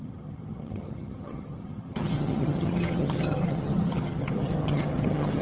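About two seconds of near-quiet room tone, then finely diced carrot being poured from a small glass bowl into a glass mixing bowl of corned beef and potato: many quick light ticks and soft patter as the pieces land.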